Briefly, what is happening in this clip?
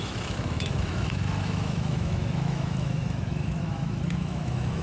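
Street traffic running steadily.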